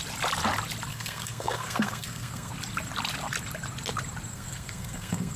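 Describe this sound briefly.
Hands splashing and sloshing in shallow muddy water while fish are groped for and grabbed by hand, with many short, irregular splashes.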